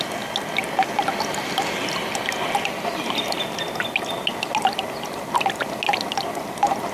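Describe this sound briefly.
Small snowmelt brook trickling between snowbanks, faint, with many small irregular drips and splashes.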